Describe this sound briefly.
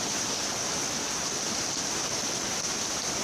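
Steady rain: an even hiss with the fine patter of individual drops.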